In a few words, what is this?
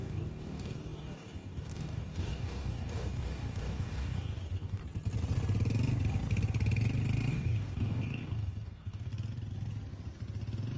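motorcycle engine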